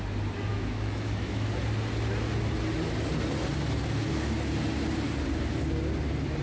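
Steady low rumble of motor vehicle engines, like road traffic, with a continuous low hum.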